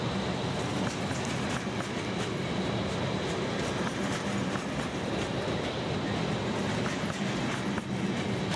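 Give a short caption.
Freight train of flat wagons loaded with rails rolling past, a steady rumble with the wheels clattering over the rail joints.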